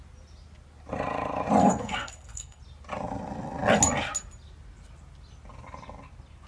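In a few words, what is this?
dog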